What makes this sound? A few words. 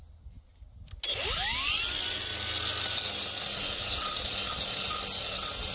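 angle grinder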